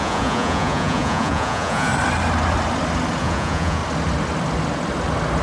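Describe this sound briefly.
Steady low hum of motor vehicles and road traffic.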